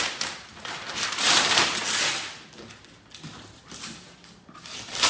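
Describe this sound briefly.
Brown kraft wrapping paper being torn and crumpled off a cardboard box, in long rustling bursts.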